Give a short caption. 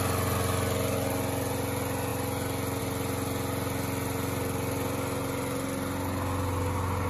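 Murray walk-behind lawn mower's small petrol engine pull-started: a few tugs on the recoil cord.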